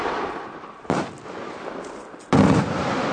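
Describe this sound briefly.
Daytime aerial fireworks bursting overhead.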